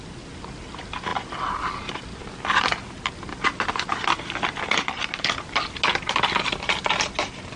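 A small paperboard advent calendar box being opened by hand: card flaps and packaging rustling and crinkling, with many quick, irregular clicks. It is fairly quiet at first, and the handling noise starts about two and a half seconds in.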